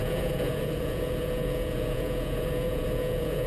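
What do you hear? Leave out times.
Case tractor's diesel engine running steadily, heard from inside the cab as it drives with a snow plough blade on the front.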